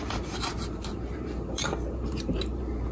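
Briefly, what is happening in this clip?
Paring knife cutting key limes on a plastic cutting board: scattered small clicks and taps of the blade and the fruit.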